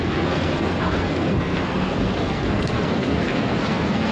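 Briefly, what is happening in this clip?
Steady wind and sea noise.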